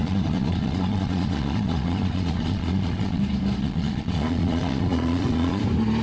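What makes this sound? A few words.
car engine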